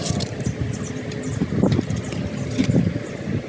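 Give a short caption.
Handling noise of PVC pipe fittings.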